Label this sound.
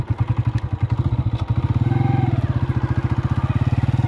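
motorcycle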